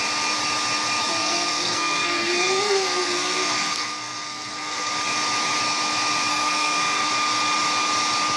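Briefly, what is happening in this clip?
An electric appliance motor running steadily, a whirring hiss with a constant high whine.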